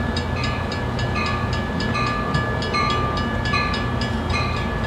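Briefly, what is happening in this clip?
Amtrak Surfliner passenger train standing at a station platform with its engine running in a steady low rumble.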